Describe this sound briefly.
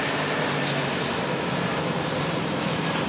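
Twin-jet airliner passing low, its engines a loud steady rush with a slowly falling whine.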